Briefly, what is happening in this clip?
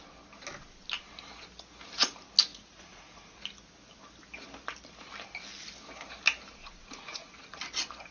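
Close-miked chewing of a mouthful of food, with irregular sharp, wet mouth clicks and smacks.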